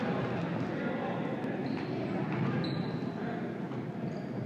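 Voices of players and spectators calling out and chattering in an echoing gymnasium during a futsal game, with the occasional thud of the ball.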